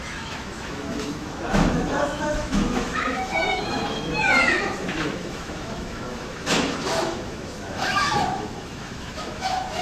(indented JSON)
{
  "title": "Lithuania, in soviet cars museum",
  "date": "2019-10-26 10:40:00",
  "description": "there's old soviet cars museum near Moletai in Lithuania. the cars from it were used in \"Chernobyl\" series.",
  "latitude": "55.12",
  "longitude": "25.33",
  "altitude": "197",
  "timezone": "Europe/Vilnius"
}